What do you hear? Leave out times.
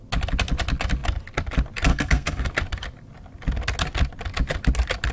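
Rapid typing on a computer keyboard.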